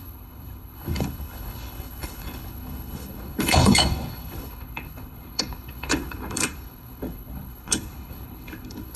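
Metal wrench and hose fitting clinking and knocking as the oil cooler line is loosened and pulled off by hand: scattered light clicks, with one louder clatter about three and a half seconds in.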